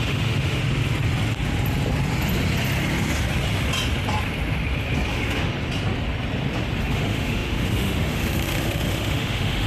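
Steady road traffic noise at a busy street: a continuous low rumble with a hiss over it.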